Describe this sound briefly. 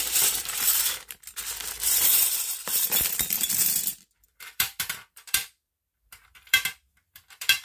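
Unwrapping a boxed toy: light handling and rustling.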